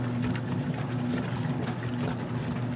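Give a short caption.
Magic Chef 20-pound washer in its wash phase: a steady motor hum under continuous churning and sloshing of water, with small splashes throughout.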